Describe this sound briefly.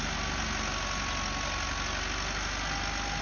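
Massey Ferguson 385's 85 hp four-cylinder diesel engine running steadily under load, powering a wheat thresher through its PTO shaft. A high whine over the engine hum dips and recovers in pitch several times.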